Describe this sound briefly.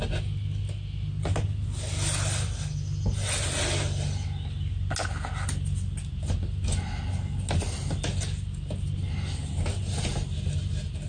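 Hand handling noises at a sliding motorhome window while an adhesive strip is pressed onto its slide bar: a few sharp clicks and taps on the glass and frame.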